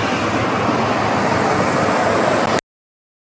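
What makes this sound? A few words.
ambience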